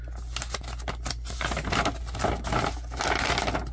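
Paper rustling and crinkling as a folded model-kit instruction sheet is handled and unfolded, in uneven rustles that are loudest about two and three seconds in.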